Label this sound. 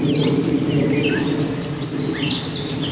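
birds and bees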